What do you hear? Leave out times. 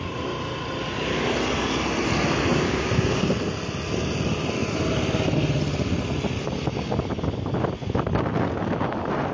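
Steady engine and wind noise from a moving vehicle travelling along a road.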